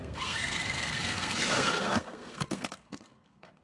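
Small electric RC touring car accelerating on concrete: a motor whine that climbs in pitch over rough tyre noise, cut off by a sharp knock about two seconds in, then a few clicks and rattles.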